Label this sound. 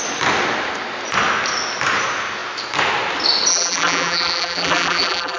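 basketball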